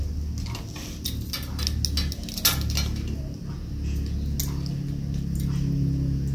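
Crystal drop pendants clinking and ticking against one another and the metal chandelier frame as they are hung on it, in small scattered clicks that come thickest in the first half. A low steady hum runs underneath.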